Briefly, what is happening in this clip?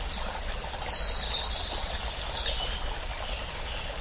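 Steady rush of stream water over rocks.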